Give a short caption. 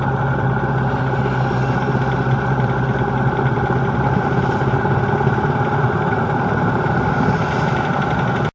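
Engine of a vehicle running steadily while driving along a road, with tyre and road noise.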